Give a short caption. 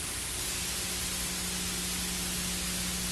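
Steady hiss of an old recording's noise floor, with a faint low electrical hum under it. No distinct sound events.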